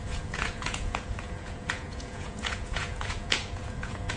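A deck of tarot cards being shuffled by hand: a quick, irregular run of light clicks and slaps as the cards slide against each other.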